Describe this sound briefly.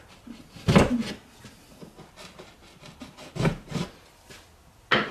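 Rubbing and scraping against a drywall wall as screw holes are marked on it, broken by a few short knocks.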